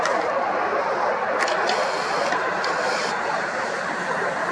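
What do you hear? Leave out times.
Steady faint background noise of an outdoor evening.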